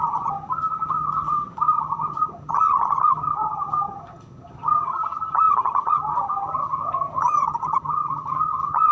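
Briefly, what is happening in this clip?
Zebra doves cooing.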